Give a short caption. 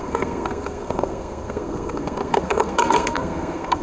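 Helicopter flying nearby, a steady low drone.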